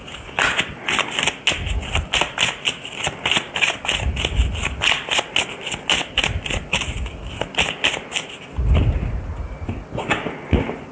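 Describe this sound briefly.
A deck of playing cards being shuffled by hand.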